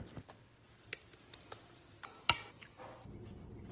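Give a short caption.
Kitchen handling sounds.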